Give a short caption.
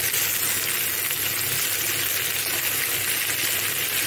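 Hot oil sizzling in a kadai as freshly added raw okra pieces fry on a tempering of onions, green chillies, curry leaves and peanuts: a steady, even hiss.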